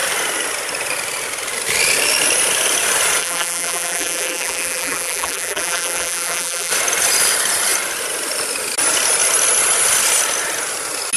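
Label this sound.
miter saw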